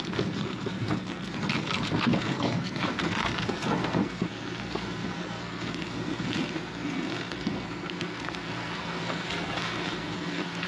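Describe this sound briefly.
Wind on the microphone with a low steady hum.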